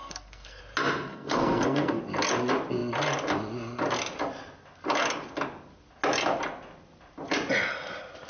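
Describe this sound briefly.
Hand ratchet wrench clicking in repeated runs of rapid clicks with short pauses, as the Rover 3-Litre's front subframe mounting bolts are tightened.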